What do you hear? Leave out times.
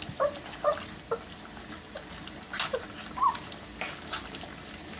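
German Shepherd puppies whimpering and yipping in short high squeaks while they eat, over small clicks and crunches of dry kibble in a steel pan.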